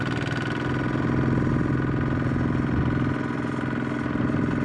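Single-cylinder diesel engine of a Kubota ZT155 two-wheel tractor running steadily with a fast, even firing beat.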